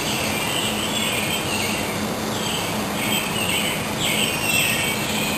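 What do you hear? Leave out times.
Wild birds chirping and singing in woodland, with many short calls throughout, over a steady background hiss and a faint low hum.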